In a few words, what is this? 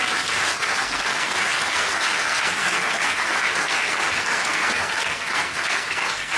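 audience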